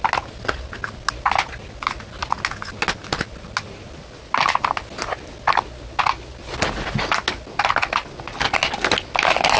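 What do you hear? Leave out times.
Plastic makeup tubes, pencils and compacts clicking and clattering as they are handled and set down one by one into a clear acrylic organizer.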